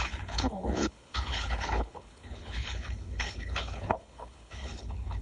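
Stiff pages of a picture book being turned and handled, with paper rustling and light scraping in several uneven bursts.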